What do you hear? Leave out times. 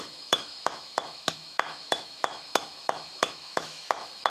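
Snake meat and bones being pounded with the bottom of a glass bottle to crush the hard bones.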